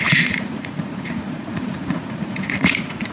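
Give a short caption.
A hand-held lighter being clicked repeatedly.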